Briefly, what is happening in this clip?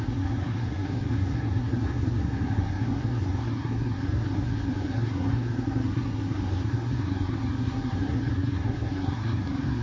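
ATV engine idling steadily, an even low hum that neither revs nor changes.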